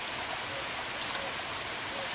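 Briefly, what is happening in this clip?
Steady rain, with now and then a sharp drip striking close by.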